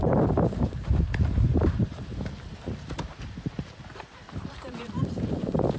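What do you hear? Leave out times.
Hurried footsteps of people running across grass and a gravel drive, with voices mixed in.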